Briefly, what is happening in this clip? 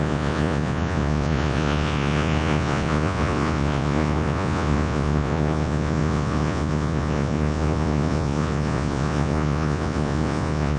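Steady, loud rumble of a vehicle travelling at speed, heard from on board: engine and road noise, with wind on the microphone.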